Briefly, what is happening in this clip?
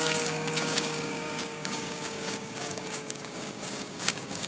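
Small DC hobby motors spinning the plastic propellers of a homemade bottle airboat.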